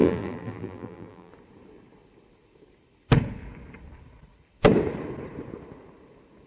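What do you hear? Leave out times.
Winda 'Jellyfish Aquarium' 9-shot fireworks cake firing.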